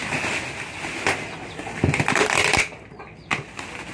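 Plastic bubble wrap rustling and crinkling as it is handled and pulled off a cardboard box, with a loud burst of crackling a little over two seconds in and a few single clicks.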